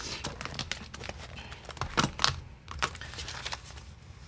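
Paper banknotes and clear plastic binder pockets rustling and crinkling as they are handled, with a string of light clicks and taps.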